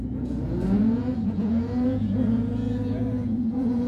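Nissan GT-R R35's twin-turbo V6 running as the car rolls in, its revs rising and falling in short blips over a steady low engine drone.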